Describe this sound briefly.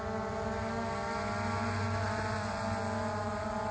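Skydio 2 quadcopter's propellers giving a steady multi-toned whine in flight.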